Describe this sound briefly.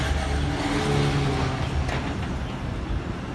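A motor vehicle's engine passing on the street.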